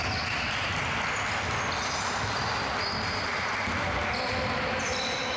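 Sounds of a basketball game on an indoor hardwood court: the ball bouncing and sneakers squeaking in short high chirps, over a steady hiss of hall noise.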